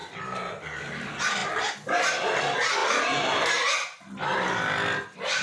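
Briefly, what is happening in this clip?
Pigs in a row of pens grunting and squealing, in long loud stretches with brief breaks.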